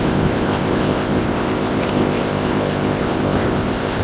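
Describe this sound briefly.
Fast-flowing river rushing over rocks through white-water rapids, a steady unbroken roar of water.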